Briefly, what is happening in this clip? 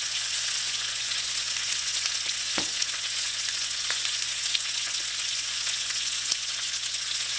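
Breaded cobia fillets sizzling in hot oil in a nonstick frying pan, a steady high hiss.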